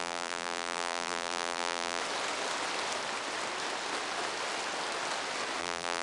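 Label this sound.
crowd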